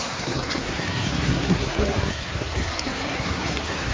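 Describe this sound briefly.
Heavy downpour in a hailstorm: a steady, dense hiss of falling rain and hail, with wind rumbling on the microphone.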